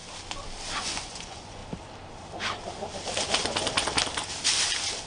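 Dry straw bedding rustling and crackling as a dog noses and steps through it, growing busier in the second half.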